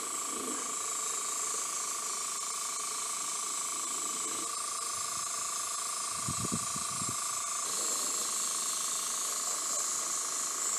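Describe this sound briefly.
Airbrush spraying water-based paint: a steady hiss with a faint steady tone underneath.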